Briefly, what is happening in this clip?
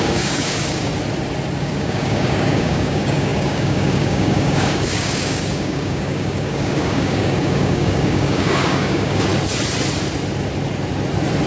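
Steady hum of factory production-line machinery.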